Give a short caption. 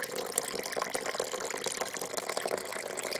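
Coffee pouring in a thin, steady stream into a porcelain cup, a continuous splashing trickle.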